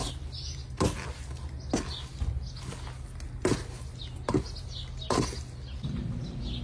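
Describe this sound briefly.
Metal tongs clinking and knocking against a stainless steel mixing bowl while chicken tenders are tossed in cornstarch: a dozen or so sharp separate clinks at uneven intervals. Birds chirp in the background.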